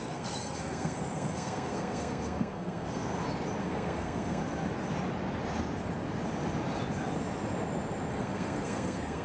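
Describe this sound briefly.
Loaded freight train of tank cars rolling past, a steady rumble and clatter of wheels on the rails, with high-pitched wheel squeal from the curve coming and going.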